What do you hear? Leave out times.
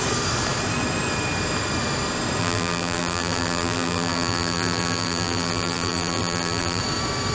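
Small electric gear motor of a 3Racing RC crawler winch whining steadily as it reels in line and pulls the weight of a crawler chassis.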